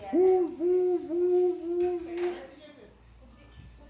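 A person's voice holding a wordless note at a steady pitch, swelling about five times over two and a half seconds before it stops.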